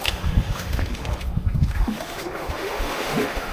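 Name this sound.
sea water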